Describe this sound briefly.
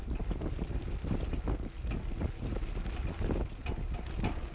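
Wind buffeting a GoPro camera's microphone on a mountain bike ridden at speed, over the steady noise of knobby tyres on a dirt fire road and the bike rattling on the bumps.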